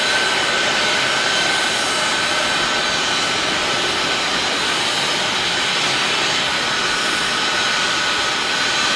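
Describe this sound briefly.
Four Pratt & Whitney F117 turbofan engines of a C-17 Globemaster III at taxi power.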